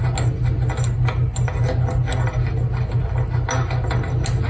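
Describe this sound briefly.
Scattered light metallic clicks and clinks of metal parts being taken off and handled, over a steady low hum.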